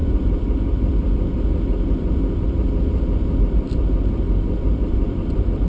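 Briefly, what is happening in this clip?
Car driving slowly on a snow-covered road, heard from inside the cabin: a steady low rumble of engine and road noise. It is held back on engine braking, with no revving.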